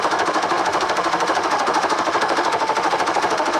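Husky electric piston air compressor running and pumping up its tank, a fast, even mechanical beat. A knock in it, which the owner says could be a rod, is not yet explained.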